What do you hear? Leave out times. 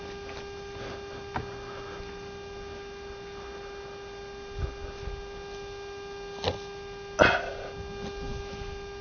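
A steady faint hum with even overtones, like mains or electrical hum, broken by a few faint knocks and scrapes.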